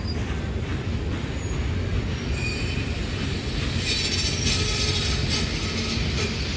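Passenger cars of a steam-hauled train rolling past, a steady rumble of wheels on the rails with faint brief high wheel squeals, the hiss and squeal strongest around the middle.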